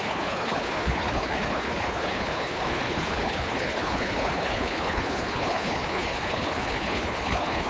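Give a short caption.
Shallow river rapids rushing over a rocky bed, a steady, even rush of water.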